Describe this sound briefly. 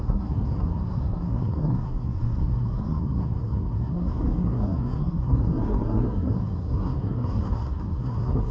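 Wind buffeting a GoPro's microphone on a run down a groomed ski slope.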